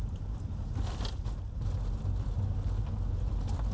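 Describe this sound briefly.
Car driving on a snow-covered gravel road, heard inside the cabin: a steady low rumble of engine and tyres, with a few faint clicks.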